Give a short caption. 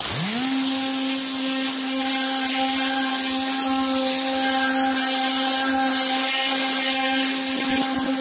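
Tornador Black air-powered cleaning gun running on compressed air, spraying diluted degreaser onto a canvas sneaker. It makes a loud, steady hiss with a hum under it.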